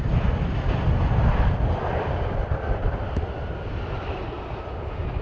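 A Ryanair Boeing 737 MAX 8's CFM LEAP-1B jet engines running on the runway: a loud, deep rumble of jet noise that eases slowly as the airliner rolls past and away.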